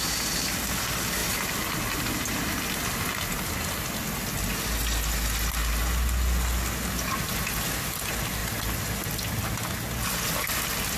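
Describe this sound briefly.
Battered sweetfish frying in hot oil in a wok on a portable gas stove: a steady crackling sizzle.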